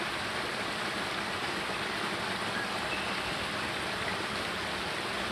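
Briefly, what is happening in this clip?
Spring water flowing out of a cave and splashing down a small rocky cascade into a pool: a steady rushing of water at an even level.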